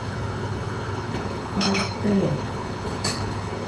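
A few light clinks and knocks of kitchen dishes and utensils being handled, the loudest about halfway through and a smaller click near the end, with a brief murmur just after the loudest one.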